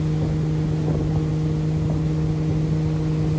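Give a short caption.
Winner Escape ski boat's engine running at a steady towing speed, one constant drone that holds its pitch throughout.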